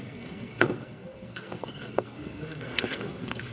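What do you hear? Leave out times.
Items being handled in a pile of used clothing and leather belts: a few sharp clicks and knocks.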